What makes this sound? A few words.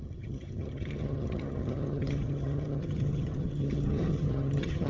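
wind noise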